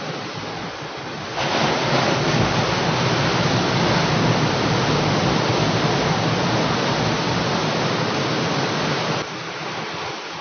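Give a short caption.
Sea waves washing and breaking against a rocky shore, with wind buffeting the microphone.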